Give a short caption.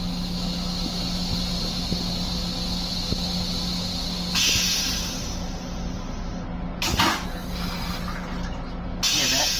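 LIRR M7 railcar toilet flushing.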